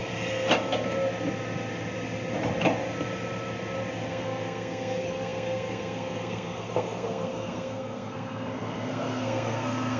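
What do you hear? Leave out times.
Heavy diesel machinery running steadily while a Hitachi hydraulic excavator loads earth into dump trucks, with a constant engine hum.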